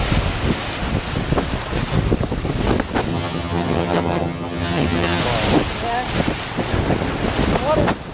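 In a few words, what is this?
ocean waves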